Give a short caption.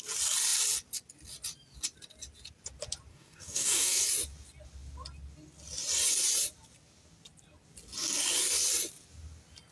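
A small piece of knife-handle material rubbed by hand in slow back-and-forth strokes on sandpaper laid flat on a board, about nine strokes with a pause between each.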